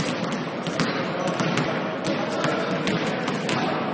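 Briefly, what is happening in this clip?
Basketball game: a ball bouncing on the court amid scattered knocks and a steady gym hubbub.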